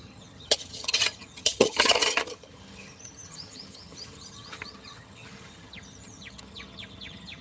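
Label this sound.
cookware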